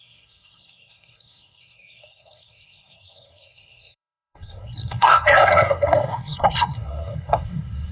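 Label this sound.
chicken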